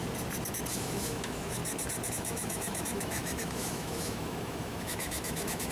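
Prismacolor Premier Colorless Blender pencil scratching faintly over colored-pencil wax on sketchbook paper, rubbed in quick strokes about five a second to blend out a patch of blue.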